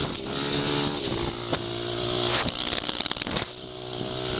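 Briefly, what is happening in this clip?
Dirt bike engine revving hard while riding, its pitch climbing and dropping over and over as the throttle opens and closes, with a few sharp knocks along the way.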